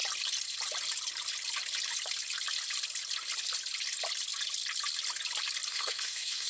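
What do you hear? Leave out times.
Water trickling steadily, with fine drips and splashes scattered through it, as of a small brook running over stones.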